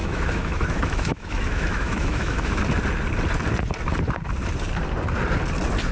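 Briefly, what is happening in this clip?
Wind buffeting the camera microphone during a fast trail ride.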